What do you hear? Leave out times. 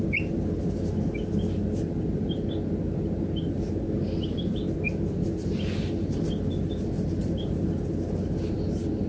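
Baby chicken peeping: many short, high chirps.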